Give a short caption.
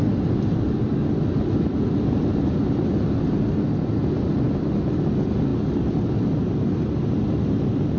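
Steady, loud rumble inside the cabin of a Boeing 737-800 rolling out on the runway after touchdown: its CFM56 jet engines and the wheels on the runway.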